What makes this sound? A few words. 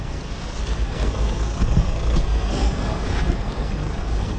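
traffic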